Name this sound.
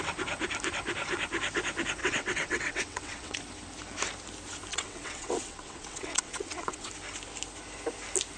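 dog panting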